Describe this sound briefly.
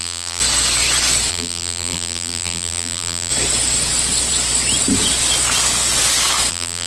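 Insect chorus droning steadily at a high pitch in open grassland.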